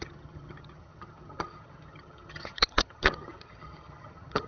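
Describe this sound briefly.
A bicycle riding along, heard from an action camera mounted on it.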